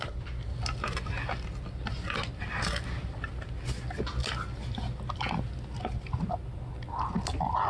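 Doberman puppy chewing a bully stick: irregular gnawing with sharp crunching bites, and a longer stretch of chewing near the end.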